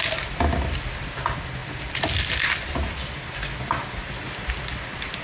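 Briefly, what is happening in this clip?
Cleaver chopping green onions on a round wooden chopping block: irregular knocks of the blade on the wood, some in quick clusters and some with pauses between them.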